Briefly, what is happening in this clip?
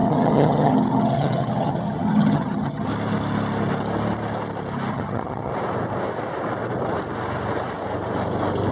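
Engine of a motorized outrigger boat running.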